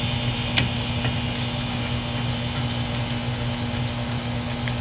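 A few light metallic clicks, the sharpest about half a second in, as a brake caliper bolt is turned by hand with a socket on an extension, over a steady low hum.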